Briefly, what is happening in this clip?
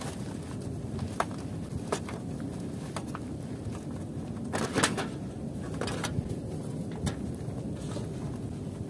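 Disposable aluminium foil tray, used as a makeshift smokehouse, having its foil lid worked loose and lifted off.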